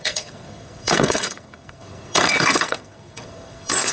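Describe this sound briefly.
Shots from a Mercury Mod 25 .177 break-barrel air pistol striking ceramic mugs and plates, heard as about twenty short bursts of clinking and shattering with brief silences between them.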